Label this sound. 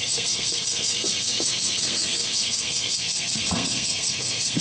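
insects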